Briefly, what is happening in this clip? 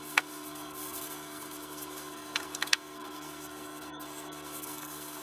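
A few short, sharp clicks and knocks as a wooden rifle stock is handled and rubbed down with an oiled rag, over a steady hum.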